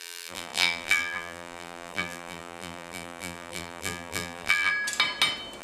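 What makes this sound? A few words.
hammer and anvil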